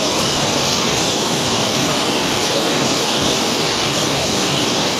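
Cobblestones pouring and sliding down the sloped floor of a barge hold during unloading: a steady, unbroken rush of many small stone-on-stone and stone-on-steel clatters.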